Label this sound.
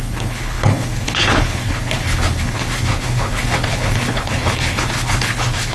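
cloth wiping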